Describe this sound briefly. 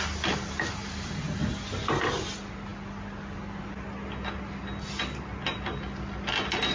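Steel parts clinking and clanking against a lathe's three-jaw chuck as a gear is taken out and a splined shaft is clamped in, with the chuck key turning the jaws.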